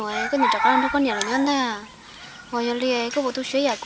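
A chicken calling in the background, over a woman talking, mostly in the first two seconds.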